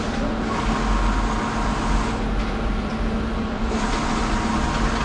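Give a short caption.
Large-format inkjet printer running.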